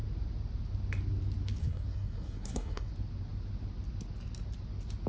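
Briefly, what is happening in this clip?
Scattered light clicks and taps from a cat pawing and pouncing on a wooden floor.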